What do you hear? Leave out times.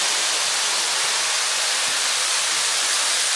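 Steady rush of flowing water, like a creek or small waterfall.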